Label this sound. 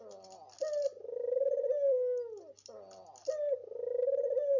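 dove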